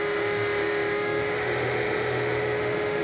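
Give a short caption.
Mud truck's engine held at steady high revs as it churns through a deep mud pit on oversized tires.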